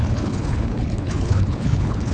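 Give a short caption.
Thin plastic bags crinkling and rustling as sticky rice and grilled pork skewers are handled, in many small scattered crackles over a steady low hum.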